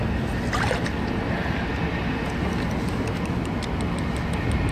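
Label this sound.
fishing reel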